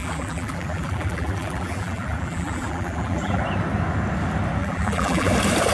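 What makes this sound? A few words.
water splashing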